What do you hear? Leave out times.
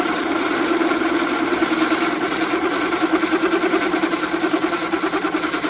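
An old drill press running under load as its twist bit bores a water-jacket hole through a cast cylinder head.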